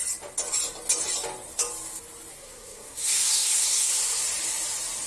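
A metal spatula scraping and tapping in an aluminium kadai of vegetables frying in oil. A little over three seconds in, water poured into the hot pan sets off a loud sizzling hiss that slowly dies down: the liquid going in to start a curry broth.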